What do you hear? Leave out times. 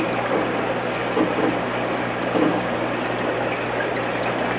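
Water running and trickling steadily through an aquarium system's plumbing into a tank, over a low steady hum.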